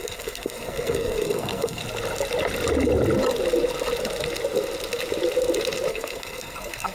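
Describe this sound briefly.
Underwater water noise picked up by a camera mounted on a speargun.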